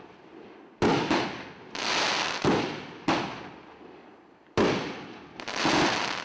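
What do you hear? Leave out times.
Megabanger 'Just Bad' 500g, 16-shot firework cake firing.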